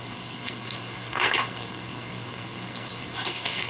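Tarot cards being handled: one brief rustle of a card about one and a half seconds in, then a few faint small taps, over a low steady hum.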